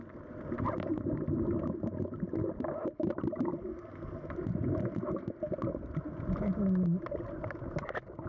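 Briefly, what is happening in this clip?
Scuba divers' exhaled air bubbling from their regulators, heard underwater through the camera housing: muffled gurgling and rumbling in surges, with scattered clicks and knocks.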